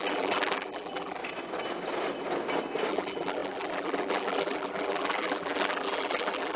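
Miniature tourist train running along its narrow track, heard from an open riding car: a steady rumble and clatter of wheels on rail with many small clicks. A faint high-pitched tone runs through the first half.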